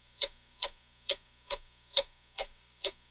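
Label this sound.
clock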